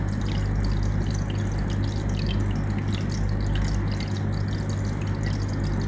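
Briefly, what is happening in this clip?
Aquarium hang-on-back filter's outflow trickling and splashing into the tank water, a steady patter of small drips over a low hum.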